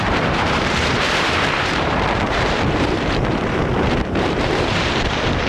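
Heavy wind buffeting the microphone of a camera carried by a skier moving fast down a race course, mixed with the hiss and scrape of skis on hard-packed snow.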